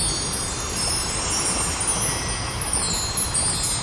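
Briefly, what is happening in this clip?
Shimmering, wind-chime-like tones of an ambient soundtrack, many high ringing notes overlapping and fading over a soft steady wash.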